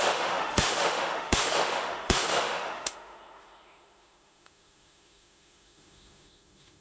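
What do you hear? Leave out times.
Savage Model 1907 .380 ACP pocket pistol firing two strings of shots.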